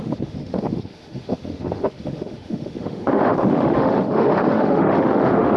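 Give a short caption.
Wind buffeting the microphone in gusts.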